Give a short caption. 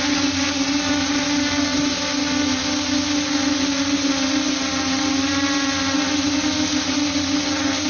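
DJI F550 hexacopter's brushless motors and propellers running steadily in flight, heard close up from the onboard camera, with a thin steady high whine over the drone.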